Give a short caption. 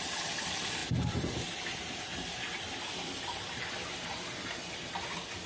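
Kitchen sink faucet running steadily while hands are washed under it.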